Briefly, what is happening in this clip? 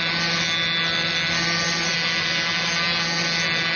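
Pneumatic air scribe (air pen) buzzing steadily as its stylus chips rock matrix away from around an ammonite, with a hiss of air over the buzz.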